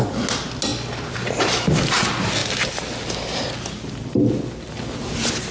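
Metal clicks and clanks of a breaker bar and socket being worked on a SCAG mower deck's blade spindle nut: several sharp knocks, the loudest about four seconds in.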